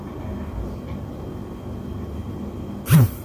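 Steady low background rumble with a faint hum, broken about two and a half seconds in by one short, loud sound that drops in pitch.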